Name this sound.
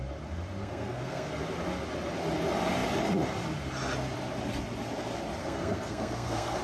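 SUV engine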